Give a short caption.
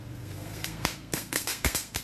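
Small ground firework going off on paving stones.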